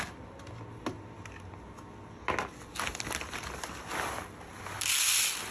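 Clear plastic bag of green coffee beans crinkling as it is handled, with a few light clicks. About four and a half seconds in, the beans pour out into a paper tray in a brief rushing rattle, the loudest sound.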